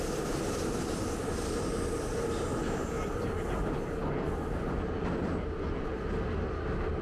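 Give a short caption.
Metro train running through a tunnel, heard from inside the carriage: a loud, steady rumble of wheels on rails with scattered clicks.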